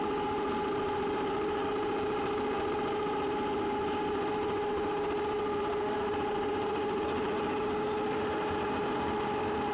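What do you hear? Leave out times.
DP85/DP90 twin-screw extruder running steadily under load while extruding steam-conditioned feed pellets.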